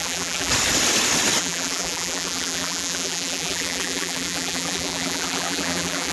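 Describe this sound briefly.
Small waterfall splashing down over rocks into a rocky stream: a steady rush of falling water.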